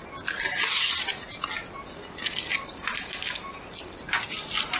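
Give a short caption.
Clear peel-and-stick adhesive film being unrolled and handled.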